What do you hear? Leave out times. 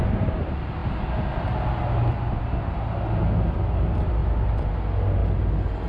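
Engine and road noise of an open-sided off-road tour jeep driving along a paved street, heard from inside the open cab: a steady low engine hum under a rush of tyre and air noise.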